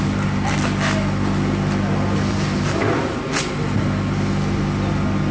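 Steady low mechanical hum of workshop machinery, with a few short scrapes and knocks as a hand squeegee is drawn back and forth across a screen-printing screen.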